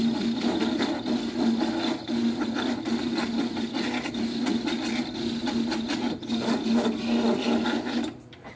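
Electric coconut grater running, its spinning toothed head rasping coconut meat from a half shell pressed against it: a steady motor hum under a loud scraping grind. The grinding breaks off briefly twice near the end.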